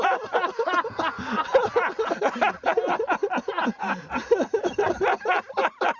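Men laughing loudly together, several voices in quick overlapping bursts of chuckling and laughter.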